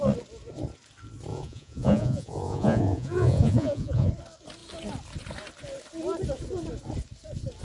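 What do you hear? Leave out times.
A herd of yaks grunting in low, repeated bursts, mixed with people's short herding calls to the animals.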